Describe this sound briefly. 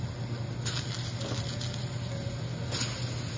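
Oil sizzling and crackling in a frying pan as starch-coated pieces are laid into it one at a time, with a few sharp pops spread through it over a steady low hum.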